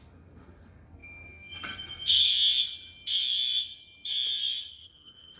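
Fire alarm horn sounding three loud blasts about a second apart, the three-pulse evacuation pattern, with a fainter steady high tone starting just before and lingering after.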